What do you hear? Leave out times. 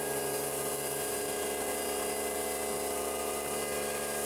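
Greenworks battery-powered backpack leaf blower running steadily. Its electric fan motor gives a steady whine over the rush of air from the blower tube.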